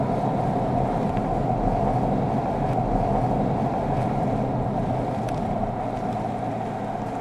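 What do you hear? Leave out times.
2015 Mercedes-Benz S 65 AMG Coupe driving at road speed: its twin-turbo V12 running steadily under road noise.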